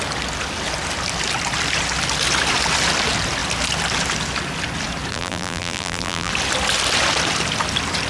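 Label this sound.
river waves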